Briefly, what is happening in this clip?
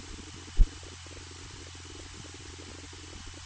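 Cirrus SR20's piston engine and propeller droning steadily in the cockpit during cruise flight, a low, even hum with no change in pitch.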